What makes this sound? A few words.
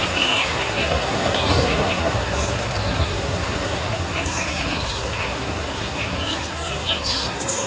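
ocean surf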